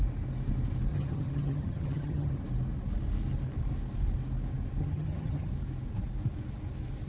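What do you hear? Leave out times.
Car driving through city streets, heard from inside the cabin: a steady low rumble of engine and tyre noise.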